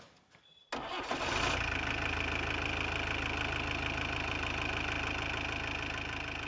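A vehicle engine starting about half a second in, with a short burst as it catches, then running steadily and easing off slightly toward the end.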